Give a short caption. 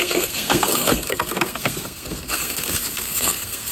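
Rummaging through plastic garbage bags for empty aluminum drink cans: rustling, crackling plastic mixed with the clatter and clink of cans being handled and dropped into a plastic milk crate, in irregular bursts.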